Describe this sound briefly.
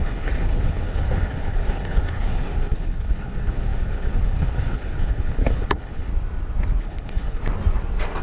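Wind rumbling on the microphone.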